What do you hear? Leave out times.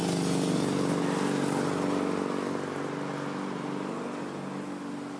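Road traffic, with cars passing one after another.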